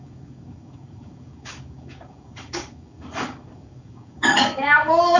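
A few light clicks and clinks of small hard objects handled out of sight, followed in the last second or so by a person's voice.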